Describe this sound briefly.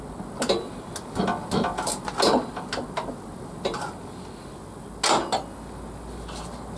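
Irregular metallic clinks, taps and knocks of hand work on a motorcycle's exhaust and footrest area, with parts and tools being handled and several louder knocks among them.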